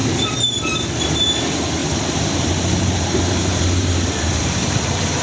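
Heavy fuel tanker truck driving along a wet road: steady engine and road noise with tyres hissing on the wet surface, the low engine hum swelling about three to four seconds in. A few short high squeaks sound in the first second and a half.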